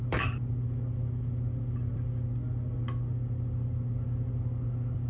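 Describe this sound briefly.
Kitchen clatter of a spoon, a glass bowl, a small nonstick frying pan and dishes.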